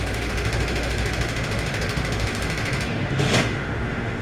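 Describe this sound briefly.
Battery-powered TrackMaster toy train's motor and gears whirring steadily as it runs on plastic track.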